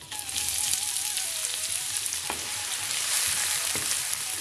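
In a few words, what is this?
frying onions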